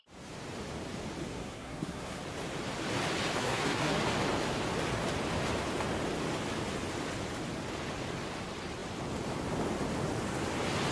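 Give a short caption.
Ocean surf.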